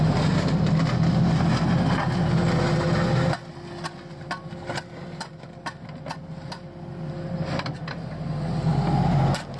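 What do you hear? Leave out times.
Diesel engines of a mini excavator and a front-end loader running under load as they move dirt.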